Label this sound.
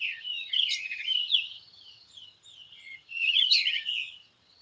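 songbird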